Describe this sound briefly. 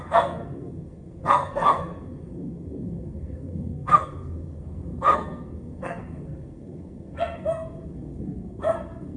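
A dog barking repeatedly in short, sharp barks, some single and some in quick pairs, about seventeen times at uneven intervals. This is the persistent barking complained of as a nuisance.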